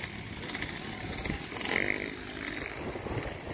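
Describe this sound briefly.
Dirt bike engine running and revving, rising and falling in pitch.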